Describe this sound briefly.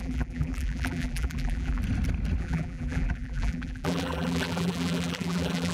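Classic Lada driving on log sections in place of wheels over wet asphalt: the engine running and the wooden wheels rumbling and scraping.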